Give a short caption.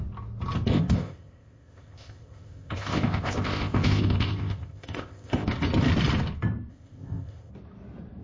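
A steel floor jack is loaded into a vehicle's cargo bed: sharp metal clunks.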